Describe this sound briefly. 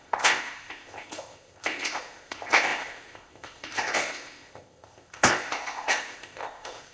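Dominoes being picked up and dropped onto a tabletop by a monkey.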